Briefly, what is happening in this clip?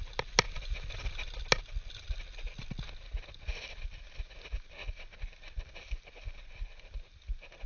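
Mountain bike riding over a grassy dirt trail: a steady low rumble of wind and tyres on the microphone.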